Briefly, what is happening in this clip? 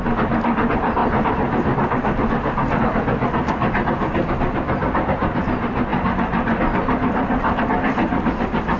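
Steam train running along the line: a rapid rhythmic clatter of wheels and rail joints with the locomotive's working beats.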